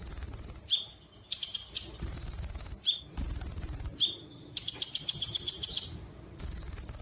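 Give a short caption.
Male van Hasselt's sunbird (kolibri ninja) singing: loud, high-pitched bursts of rapid chattering notes.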